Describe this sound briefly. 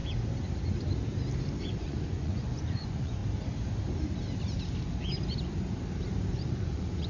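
Open-air ambience: a steady low wind rumble on the microphone.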